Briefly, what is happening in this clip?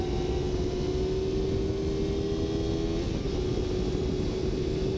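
2015 Aprilia Dorsoduro 750's V-twin engine at track speed.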